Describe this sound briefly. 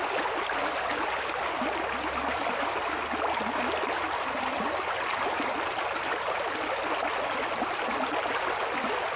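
Shallow stream rushing in small rapids over rock ledges and stones: a steady, even rush of water.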